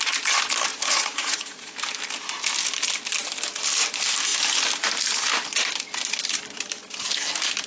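Foil-lined plastic chocolate-bar wrapper crinkling and crackling as hands open the bag and tip out the individually foil-wrapped bars, easing off near the end.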